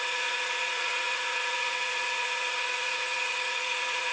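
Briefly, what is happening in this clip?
Metal lathe running steadily with a faint whine while turning a steel part.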